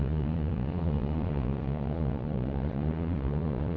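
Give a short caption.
Gulfstream G-IV business jet's Rolls-Royce Tay turbofans at takeoff power as it lifts off and climbs out.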